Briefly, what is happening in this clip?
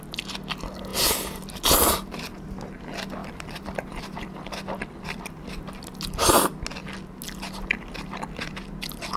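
Close-miked eating of cold buckwheat noodles and dumpling soup: steady wet chewing and mouth clicks, with several short, louder slurps spread through.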